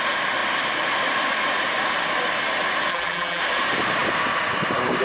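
Steam hissing steadily from the Kitson & Co 0-6-0T tank locomotive A No.5 while in steam for its boiler steam test.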